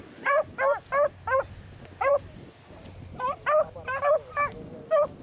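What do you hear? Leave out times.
Beagles baying while running a rabbit's trail.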